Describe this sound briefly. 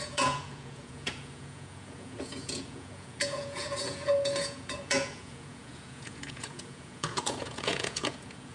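Spatula knocking and scraping against a hammered wok as a lump of fat is pushed around in it.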